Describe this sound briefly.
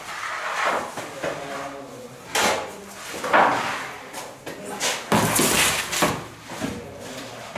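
Metal sheet pans clattering and scraping as baked loaves are pulled out of a bread oven and set down on a steel worktable: a string of knocks and scrapes.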